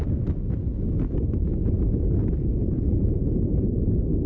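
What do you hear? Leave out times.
Heavy wind rushing and buffeting over a body-mounted camera microphone while riding a Yamaha Aerox 155 scooter at speed, with its single-cylinder engine running underneath the wind noise.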